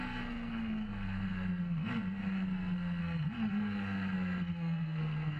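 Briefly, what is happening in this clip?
Suzuki GSX-R600 K4's inline-four engine through a Werx exhaust, heard onboard at track speed. The revs fall off under braking with two short blips as it changes down.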